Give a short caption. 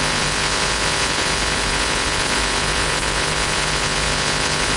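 Steady hiss and electrical hum on an old VHS tape soundtrack.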